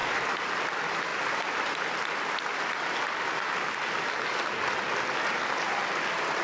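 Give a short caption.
A large audience applauding steadily.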